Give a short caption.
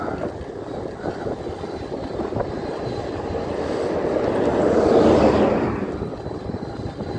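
Steady rushing noise of an e-bike ride on a tarmac road: wind and tyre noise.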